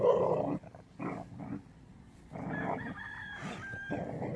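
Rooster crowing: a few shorter calls, then one long call through the second half.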